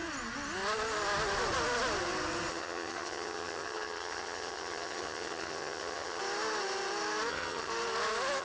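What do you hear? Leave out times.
Electric motors and propellers of a ZMR 250 racing quadcopter heard from its on-board camera.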